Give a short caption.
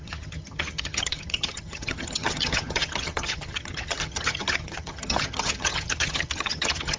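Thin disposable plastic water bottles, partly filled, crinkled and squeezed in the hands close to the microphone.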